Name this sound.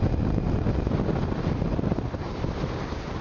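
wind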